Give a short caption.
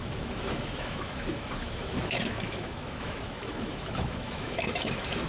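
Wind buffeting the microphone over choppy sea.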